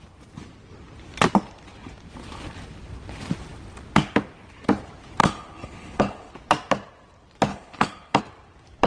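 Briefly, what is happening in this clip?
Axes chopping into a fallen log.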